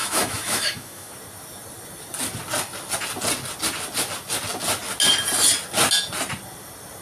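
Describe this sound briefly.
Red cabbage being grated on a hand box grater: runs of quick rasping strokes with short pauses between them. A spoon now and then knocks sharply against a steel pot.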